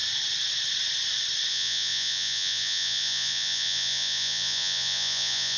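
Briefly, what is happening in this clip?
Steady high-pitched drone of a forest insect chorus, holding several shrill tones without a break.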